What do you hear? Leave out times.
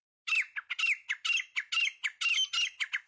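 Grey francolin calling: two single short notes.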